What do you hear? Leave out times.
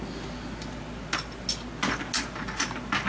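Wooden toy trains being pushed along a wooden track: stretches of rolling rumble broken by many sharp clicks and knocks as the trains are set down and bump together.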